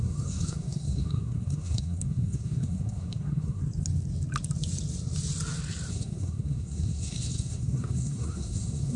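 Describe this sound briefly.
Wet squelching and small splashes of a hand working in shallow muddy water and grass to grab a climbing perch. Scattered sharp clicks sound over a steady low rumble.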